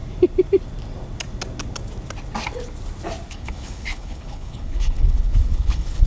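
Small white puppy making a quick run of three short whines about half a second in, then a few fainter ones, as it scampers about on grass. A low rumbling on the microphone from about four and a half seconds in.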